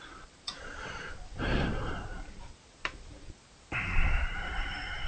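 A man breathing close to the microphone: two long breaths of hiss, with a single sharp click about two and a half seconds in.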